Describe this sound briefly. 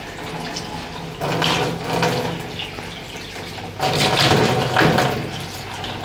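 Kitchen tap running onto hands being washed, the water splashing irregularly into a stainless steel sink.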